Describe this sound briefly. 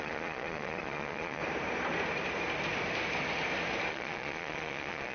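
Steady running noise of a concrete mixer truck at a batching plant, even and unchanging.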